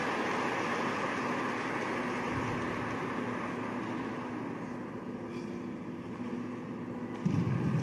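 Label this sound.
applause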